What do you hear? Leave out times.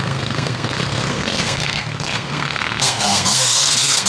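E3-class enduro motorcycles racing past on a dirt test track, engines revving up and dropping back through the turns, one bike after another with the sound swelling and fading as each passes.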